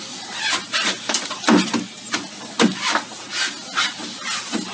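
Irregular rustling and scraping with a few light knocks, the loudest about one and a half seconds in.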